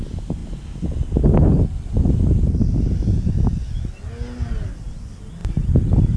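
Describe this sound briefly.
Motor and propeller of a 60-inch Pilot RC Laser aerobatic model plane in flight, a pitched drone that rises and falls as it manoeuvres.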